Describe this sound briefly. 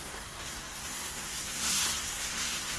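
Plastic bag rustling as mixed berries are shaken out of it into a pot of water: three short rustles.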